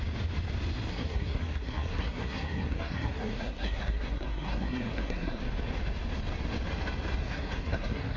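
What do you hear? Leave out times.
Freight cars of a long mixed freight train rolling past: tank cars, covered hoppers and boxcars making a steady, loud rumble, with the wheels clicking over the rail joints.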